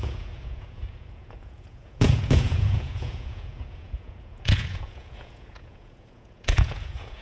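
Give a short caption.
Aerial firework shells bursting overhead.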